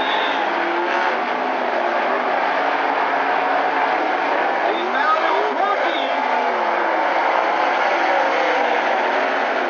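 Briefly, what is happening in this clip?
Several 360 sprint cars' V8 engines running on a dirt oval, their pitch rising and falling as they go round the track.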